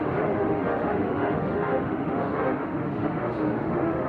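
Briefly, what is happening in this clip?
Twin J79 turbojets of an F-4EJ Phantom II jet fighter in flight.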